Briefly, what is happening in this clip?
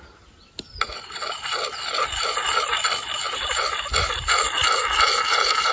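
A round sharpening puck rubbed against the steel bit of a small axe, a rhythmic scraping of stone on steel.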